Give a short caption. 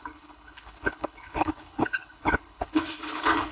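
Spoon scraping and knocking against a frying pan as sliced beef and vegetables are stirred, over a faint hiss of the simmering sauce. Scattered light clicks.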